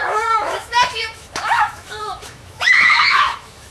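Young girls' voices shouting and squealing in short bursts, with one loud scream about three seconds in.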